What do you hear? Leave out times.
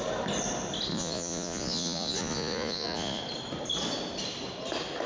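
Indoor basketball game sounds in a large, echoing sports hall: players' voices and a basketball bouncing on the floor.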